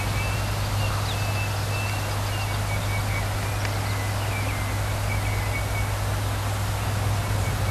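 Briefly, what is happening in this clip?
Steady rush of a large waterfall recorded on a stereo microphone, with birds singing over it in short high chirps and trills.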